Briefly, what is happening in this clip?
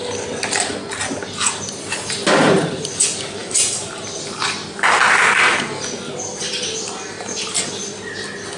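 Dogs being hand-fed treats: scattered small clicks and taps.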